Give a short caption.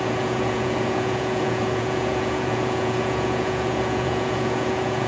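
Robinair AC recovery/recharge machine running steadily.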